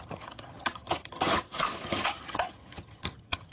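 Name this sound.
packaging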